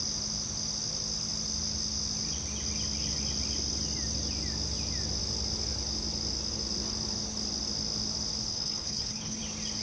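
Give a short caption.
Steady high-pitched chorus of night insects.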